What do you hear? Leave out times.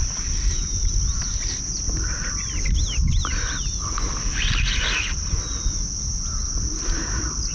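Steady high-pitched insect drone.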